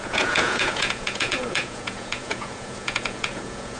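Scattered light clicks and taps as the power bank's circuit board is handled and its small push button pressed, a few in quick clusters.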